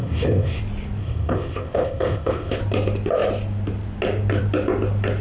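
Plastic spatula scraping and tapping against the inside of a plastic cup: an irregular run of light clicks and scrapes, busier from about one and a half seconds in, as the last thick soap batter is scraped out into the mold. A low steady hum runs underneath.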